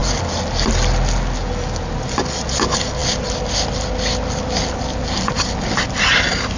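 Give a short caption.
Scattered sharp knocks and clicks with stretches of rubbing or scraping, over a steady low hum.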